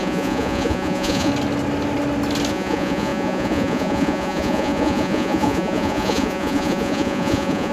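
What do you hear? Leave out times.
Volvo B7TL double-decker bus from the upper deck, its cooling fan whining like a hoover over the running engine, with light interior rattles.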